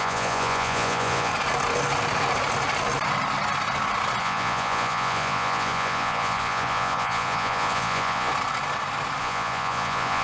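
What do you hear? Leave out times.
Countertop food processor motor starting up and running steadily, kneading stiff bagel dough with butter just added.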